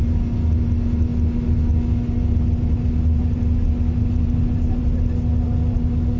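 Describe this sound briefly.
Steady low rumble of road and engine noise inside a moving vehicle.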